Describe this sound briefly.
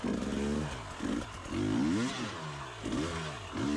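Husqvarna enduro motorcycle engine revved in quick repeated bursts.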